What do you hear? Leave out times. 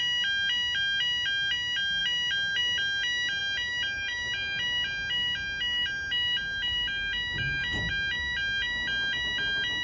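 Level crossing warning alarm sounding a continuous, rapidly warbling two-tone yodel, over the low rumble of loaded cement tank wagons rolling across the crossing.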